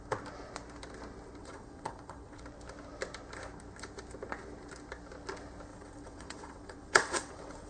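Light, scattered clicks and taps of fingers and tools working the wiring and plastic parts of a food dehydrator's base, with a short cluster of sharper clicks near the end.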